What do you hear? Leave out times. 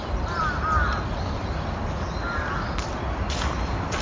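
Crows cawing.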